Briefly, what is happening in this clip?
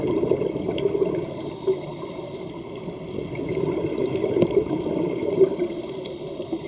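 A scuba diver's breathing heard underwater.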